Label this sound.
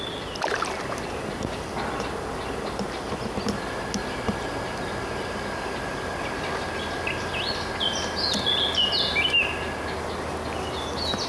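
bird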